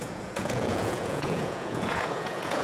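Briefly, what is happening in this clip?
Skateboard wheels rolling steadily across a skatepark surface, with sharp clacks of boards hitting the ground.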